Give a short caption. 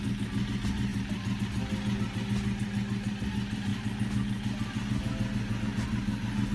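Ducati 848 Evo's L-twin engine idling steadily, with a rapid pulsing exhaust beat.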